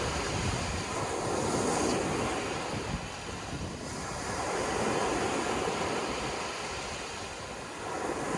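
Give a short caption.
Ocean surf.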